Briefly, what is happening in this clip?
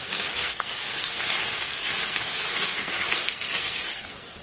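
Dry leaves and undergrowth rustling loudly as a long branch is dragged across the forest floor.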